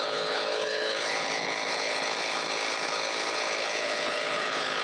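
Corded electric dog grooming clippers running with a steady buzz as they trim the fur around a dog's paw pads.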